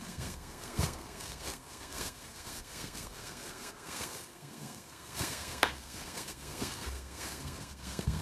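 Whiteboard duster rubbing across a whiteboard in short wiping strokes, with one sharp tap about five and a half seconds in.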